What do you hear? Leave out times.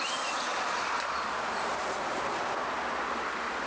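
A vehicle approaching: a steady rushing of road and engine noise that slowly builds.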